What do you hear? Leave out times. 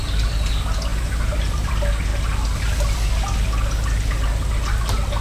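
Outdoor background ambience.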